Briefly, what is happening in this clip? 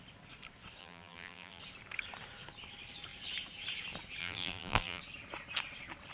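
Close-up eating sounds: people chewing and smacking their lips while eating rice biryani by hand from banana leaves, a steady stream of small sharp clicks.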